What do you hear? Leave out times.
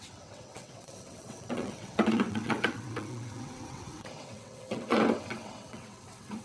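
Wooden boards being slid and set down on a platform of plastic crates.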